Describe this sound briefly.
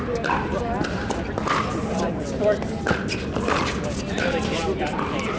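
Pickleball paddles striking a plastic pickleball during a rally: sharp pops.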